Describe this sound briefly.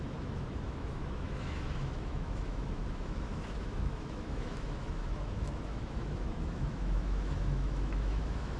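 City street traffic.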